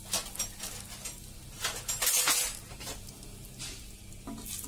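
Whole spices such as bay leaf and cinnamon sizzling in hot oil and ghee in a pressure cooker, with scattered crackles and pops and a louder burst of sizzle about two seconds in.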